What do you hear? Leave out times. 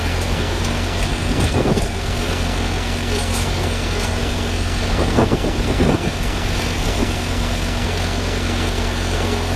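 Tractor engine running steadily: a loud, even low drone with a constant hum over it, and a few brief knocks now and then.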